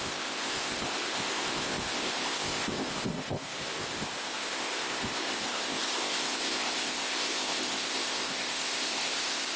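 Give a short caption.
Steady rushing of sea water churned up by a moving ship, mixed with wind, an even hiss.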